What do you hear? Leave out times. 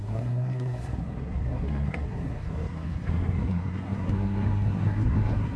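A 2003 Chevy TrailBlazer's 4.2-litre inline-six engine and road noise, heard from inside the cabin as the SUV pulls away and drives slowly.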